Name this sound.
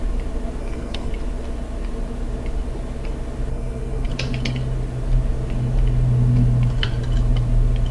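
computer keyboard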